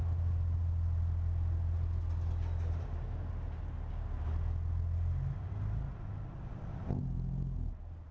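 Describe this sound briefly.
Caterpillar C15 inline-six diesel of a Peterbilt 379, heard from inside the cab, pulling through the low gears of an 18-speed transmission: the engine note climbs and drops with each shift.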